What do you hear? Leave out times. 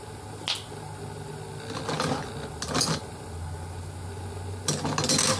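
Small handling noises.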